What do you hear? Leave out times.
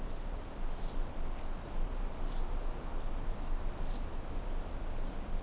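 Steady high-pitched chorus of night insects such as crickets, over a low rumble.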